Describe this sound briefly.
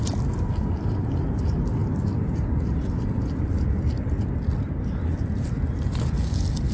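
Beaver chewing leaves and stems close by.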